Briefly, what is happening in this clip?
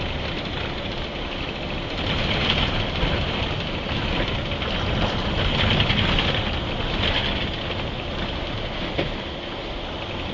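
Steady road and tyre noise heard from inside a vehicle driving at speed, swelling a little louder a couple of times.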